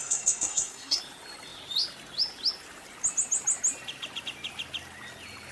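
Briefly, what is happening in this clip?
Small songbirds chirping and singing over the steady rush of a waterfall.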